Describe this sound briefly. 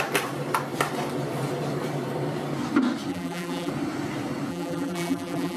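Steady background hum of a food shop with scattered clicks and light clatter from food and paper boxes being handled.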